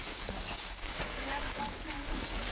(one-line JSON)
{"title": "cisařský ostrov", "description": "two horses on the island near Troja", "latitude": "50.11", "longitude": "14.42", "altitude": "187", "timezone": "Europe/Berlin"}